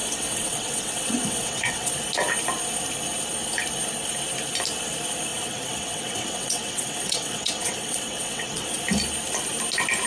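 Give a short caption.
A bathroom tap running a thin stream of water into a ceramic sink.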